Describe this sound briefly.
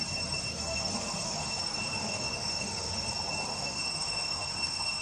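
A steady, high-pitched insect drone over a low rumble.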